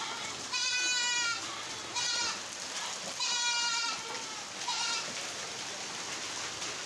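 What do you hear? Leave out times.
Heavy rain mixed with hail falling on concrete: a steady hiss.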